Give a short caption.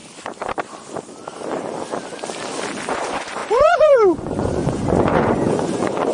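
Rushing hiss of snow spray and wind while riding down through deep powder snow, swelling and fading with each turn.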